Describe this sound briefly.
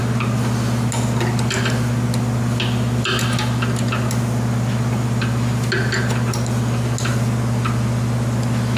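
Irregular light metal clicks of a 7/16 wrench being turned and repositioned on a nut as it is snugged up, over a steady low hum.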